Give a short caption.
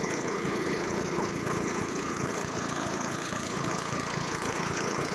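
King Max engine-driven water pump running steadily at a constant pitch, pushing water through the field's hose line.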